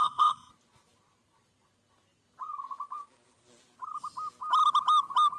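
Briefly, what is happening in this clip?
Zebra doves (perkutut) cooing and answering one another.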